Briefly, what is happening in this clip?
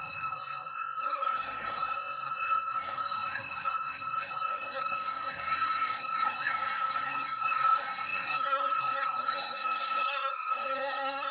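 Sirens of approaching fire trucks: a steady high siren tone over a fast, repeating rise-and-fall yelp.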